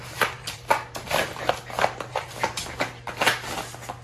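A West Highland white terrier's paws and claws scratching and pressing at a vinyl inflatable water play mat: short, irregular scratchy crinkles, two or three a second.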